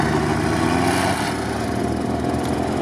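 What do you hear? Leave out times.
Off-road vehicle's engine running steadily at low speed over rough ground, heard from on top of the vehicle.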